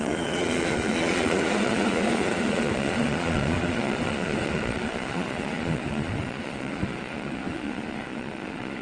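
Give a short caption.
PKP EN57 electric multiple unit running past along the platform. Its traction motors hum and rise slowly in pitch as it gathers speed, over the sound of the wheels on the rails.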